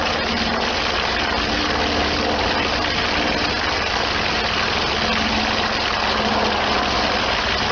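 Steady rushing of water pouring from a garden hose, with a constant low rumble under it.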